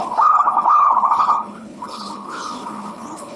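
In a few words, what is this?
zebra dove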